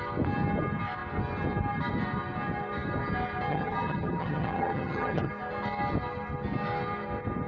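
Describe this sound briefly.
Four church bells ringing together in a partial peal.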